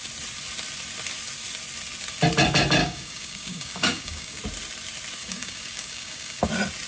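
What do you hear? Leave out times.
Diced peppers and onions sizzling steadily in a frying pan.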